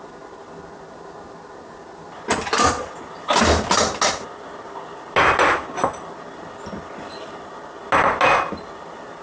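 Ceramic dishes and a pot being set down and handled on a kitchen counter: four short bursts of clinks and knocks.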